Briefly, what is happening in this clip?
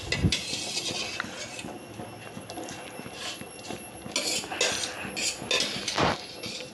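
Steel ladle clinking and knocking against a stainless steel bowl and pot as cooked rice ada is tipped into the milk, a few scattered knocks.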